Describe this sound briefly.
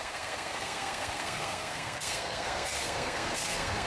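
Horizontal band sawmill running, its blade cutting lengthwise through a large log, with steady machine noise.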